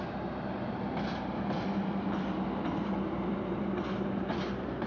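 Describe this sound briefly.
Coaches of a long-distance passenger train rolling past on the adjacent track. The wheels clickety-clack evenly over the rail joints above a steady low hum.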